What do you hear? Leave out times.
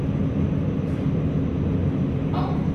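A steady low hum and rumble in the background.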